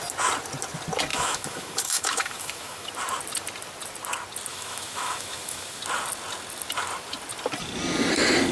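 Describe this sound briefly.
Chrome steel sockets clinking and clacking against each other and the rail as they are pushed onto 3D-printed plastic socket holders on an aluminium bar. The clacks come irregularly.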